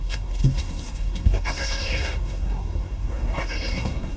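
Goat bleating twice, about two seconds apart. The first call is high-pitched, drawn out, rising then falling; the second is shorter and wavering.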